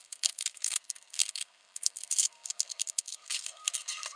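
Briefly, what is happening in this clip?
Lipstick and gloss tubes clicking and clattering against clear acrylic organiser trays as they are picked up and set down in a drawer: many small rapid clicks and taps, with a few faint plastic squeaks.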